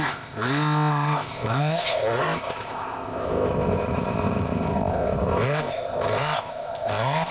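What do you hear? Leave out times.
Mini dirt bike engine revved in quick throttle blips, its pitch rising and falling over and over.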